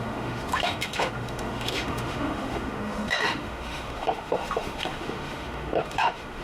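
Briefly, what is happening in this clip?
Kitchen clatter: irregular clinks and knocks of pots, dishes and utensils over the sound of liquid being poured or splashed.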